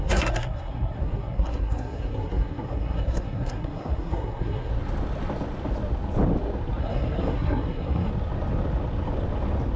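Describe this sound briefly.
Wind buffeting the microphone of a camera on a moving bicycle, a steady low rumble.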